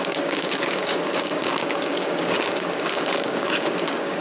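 Thin plastic zip-lock bag crinkling and rustling in the hands, a run of irregular small crackles.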